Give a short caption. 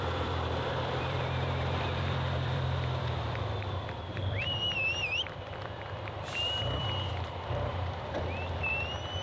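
Tatra 8x8 trial trucks' diesel engines working under load on a steep, rutted off-road climb, the engine note rising and falling.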